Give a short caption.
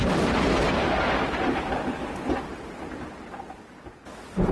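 Two rolls of thunder over a steady hiss of rain.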